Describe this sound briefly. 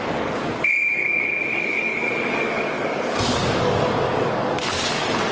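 Ice hockey game ambience: a steady wash of rink noise from skates, sticks and spectators.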